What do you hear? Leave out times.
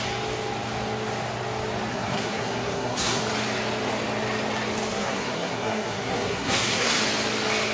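Inline hockey play: a few sharp clacks of sticks and the plastic puck.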